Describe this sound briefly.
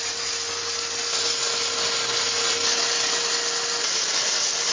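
Angle grinder grinding welded steel: a dense, harsh hiss over a motor whine whose pitch shifts as the disc is pressed into the metal.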